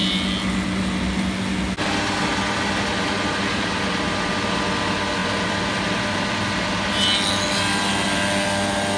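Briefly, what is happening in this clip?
Soukup Crafter angular CNC woodworking machining center running: a steady whine-and-drone of many tones from its spindle motors and cutterheads.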